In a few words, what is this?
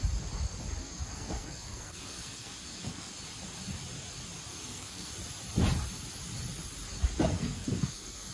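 outdoor ambience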